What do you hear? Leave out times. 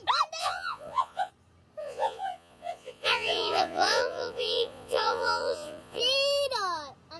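Children's high-pitched voices exclaiming and vocalizing excitedly in short bursts.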